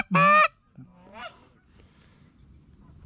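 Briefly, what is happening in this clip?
Loud, short goose honks and clucks in two clusters.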